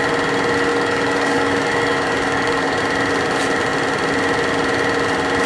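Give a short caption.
Steady mechanical whir and hum of a film projector running, with no change in pitch or level.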